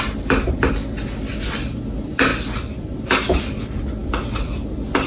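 A knife trimming fat from a raw brisket: a handful of short, faint scrapes and taps as the blade cuts through the fat and meets the wooden cutting board.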